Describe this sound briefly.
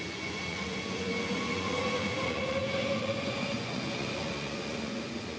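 Trains running on the line. It opens with a falling tone as one goes by.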